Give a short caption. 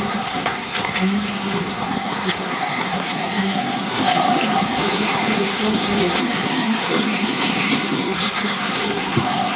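Soldering-iron tip tapping and dragging along a plastic seam as it melts plastic filler in, giving scattered light clicks and ticks over a steady, wavering low hum.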